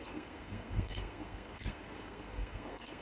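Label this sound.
computer mouse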